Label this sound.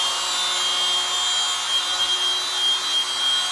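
router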